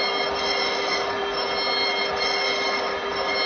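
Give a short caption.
CNC router spindle whining steadily while a fine tapered bit mills a 2.5D relief in softwood on a finishing pass.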